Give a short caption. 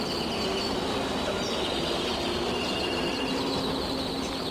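Outdoor ambience: small birds chirping and trilling over a steady background hum, with a few brief light clicks.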